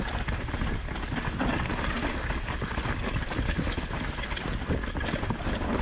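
Mountain bike riding fast downhill over a rooty dirt trail: a steady rush of tyre noise with many quick rattles and knocks from the bike going over roots.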